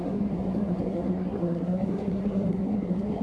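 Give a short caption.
Airbus A319 jet engines at taxi idle, heard inside the passenger cabin as a steady low hum with no change in level.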